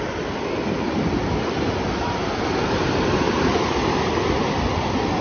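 Ocean surf washing in at the shoreline, a steady rushing noise with some wind on the microphone.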